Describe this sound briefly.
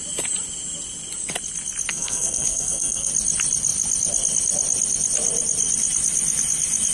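Night insects, crickets among them, trilling steadily at a high pitch.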